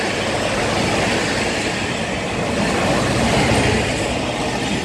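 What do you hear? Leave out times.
Passenger train passing close by.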